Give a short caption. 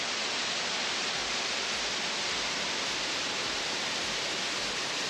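Waterfall pouring, a loud, steady rush of water.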